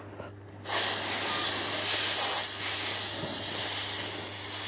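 Air hissing out of a scooter tire's valve as the tire is deflated, starting about a second in and wavering in strength.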